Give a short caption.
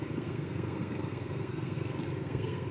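Motorcycle engine running steadily while being ridden along a road, heard from on the bike.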